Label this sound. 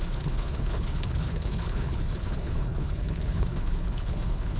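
rain on car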